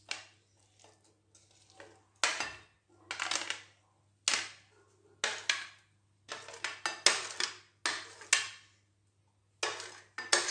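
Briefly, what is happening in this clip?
Chopped fruit being scraped off a ceramic serving tray with a utensil into a glass bowl: an irregular run of short scrapes and clinks of the utensil on the tray and bowl, with pieces of fruit dropping in.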